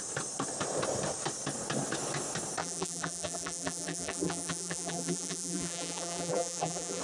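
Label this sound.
dough patting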